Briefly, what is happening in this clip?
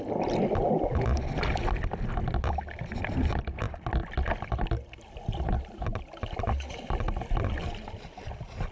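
Muffled underwater water noise picked up by a camera held below the surface.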